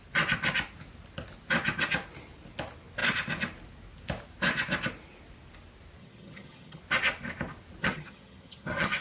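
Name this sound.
scratch-off ticket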